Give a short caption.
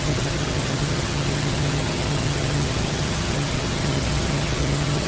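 Steady hiss with a low, steady hum underneath: the noise of a blank soundtrack, with no sound from the scene itself.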